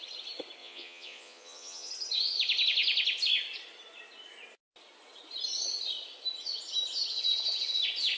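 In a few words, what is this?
bird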